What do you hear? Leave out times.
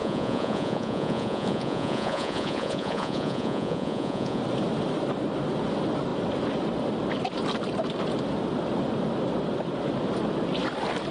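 Ocean surf breaking and churning over rocks: a steady, loud rush of water with brief hissing crackles of foam now and then.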